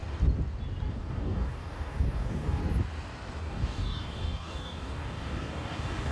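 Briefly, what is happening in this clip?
Busy city road traffic: the engines of buses, cars, auto-rickshaws and motorbikes running together.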